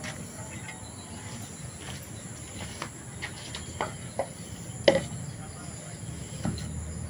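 Steady high-pitched insect drone, with a few sharp knocks and clicks of small tools being handled, the loudest about four and a half seconds in.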